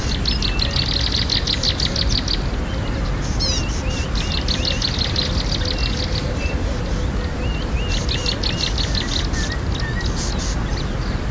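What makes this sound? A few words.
animal calls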